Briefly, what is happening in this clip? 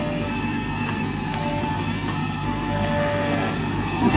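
JCB 3DX backhoe loader's diesel engine working under load as the backhoe digs and swings, with a whine that shifts in pitch.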